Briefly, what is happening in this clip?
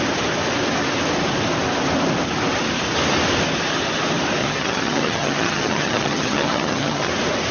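Heavy rain falling, a loud, steady, dense hiss without a break.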